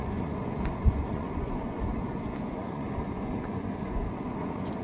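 Steady low rumble of wind on the microphone, with one low thump about a second in and a few faint clicks of a spoon against a metal cooking pot.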